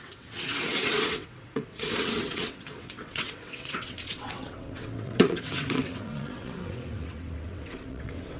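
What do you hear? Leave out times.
Tape being peeled off painted paper, with the paper sheets handled and laid down on a wooden board.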